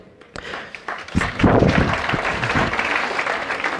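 A congregation applauding, with voices saying "amen" about one and a half seconds in.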